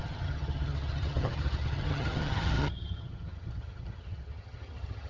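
Motorcycle engine running while riding, with a strong low rumble and rushing wind noise. About three seconds in it cuts off abruptly to a quieter, low street and traffic rumble.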